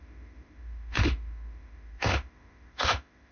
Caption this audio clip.
Sound effects > Other mechanisms, engines, machines
The sound of slow typing on a membrane keyboard. Recorded with an iPhone 13.
computer, keyboard, typing, key, keystroke, type, tapping, PC, press